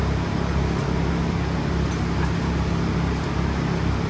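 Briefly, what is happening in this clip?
Steady low hum of factory machinery running, with an even hiss over it.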